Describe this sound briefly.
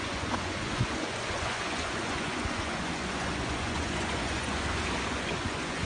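River Tame running high and fast after rain, a steady rushing of water over stones. A couple of low rumbles on the microphone break in.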